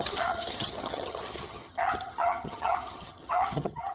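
Dog barking in short, sharp barks: two at the start, then after a pause a quick run of about six barks in the second half.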